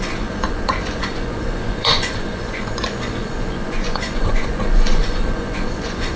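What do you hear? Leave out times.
Small, sharp metal clicks of a fine watchmaker's screwdriver and the movement parts against a metal movement holder. The clicks are few and irregular.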